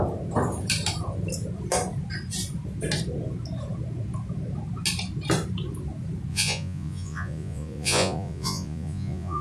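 A metal spoon clicks and taps now and then against a ceramic bowl as liquid pandan agar jelly is scooped out and spooned onto a layered jelly tray. There is a low steady hum underneath.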